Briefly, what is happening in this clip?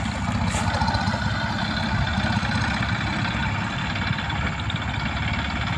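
Massey Ferguson 9500 Smart 58 hp diesel tractor engine running steadily under load while pulling a plough through the field.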